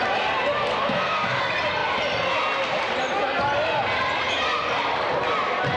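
Crowd voices filling a gym, with a basketball being dribbled on the hardwood court, its bounces thudding a few times under the noise.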